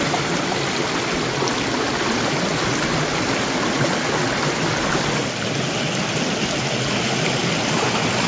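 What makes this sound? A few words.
stream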